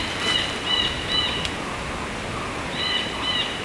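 A small songbird calling a quick series of high notes, in two bouts, over a steady rustle of footsteps in dry fallen leaves.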